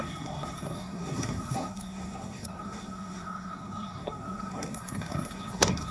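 A single sharp knock near the end as a Rottweiler's paws strike the wooden A-frame, over a faint steady hum.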